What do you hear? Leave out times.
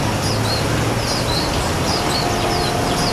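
Lesser goldfinch singing.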